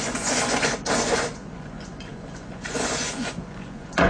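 Glass noodles in spicy tteokbokki broth slurped from a bowl in three long noisy sucks, followed near the end by two sharp knocks.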